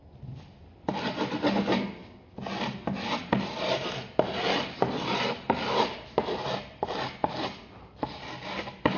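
Metal pipe scraped in repeated strokes along the edge of a skateboard deck over the gritty griptape, starting about a second in, scoring the deck's outline into the grip as a guide for trimming.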